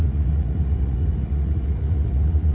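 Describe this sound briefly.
Steady low rumble of a car driving, heard from inside the cabin: engine and road noise while moving.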